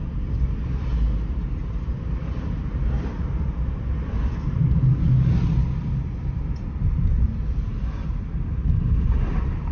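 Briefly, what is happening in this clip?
Car driving through town, heard from inside the cabin: a steady low engine and road rumble, with a few brief louder swells.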